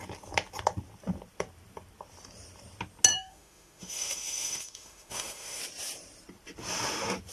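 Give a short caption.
Small plastic spatula stirring a thick, wet paste of cocoa powder and egg in a glass bowl: many quick sticky clicks and scrapes against the glass.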